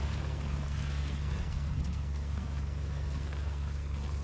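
Steady low rumble of wind on the microphone with a light hiss of sea water lapping at a rocky shoreline.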